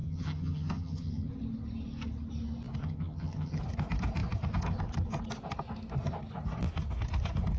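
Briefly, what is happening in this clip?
Screwdriver turning the screw that fastens a power transformer's bracket to a cassette deck's plastic chassis.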